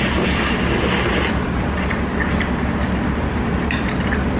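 A person slurping udon noodles for about the first second and a half, then a few short faint clicks, all over a steady low hum.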